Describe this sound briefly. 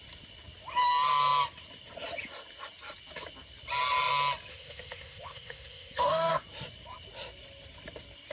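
Domestic geese honking, about seven calls spread through the flock, some short and one longer. Many short sharp clicks in between are bills pecking at feed in a tub.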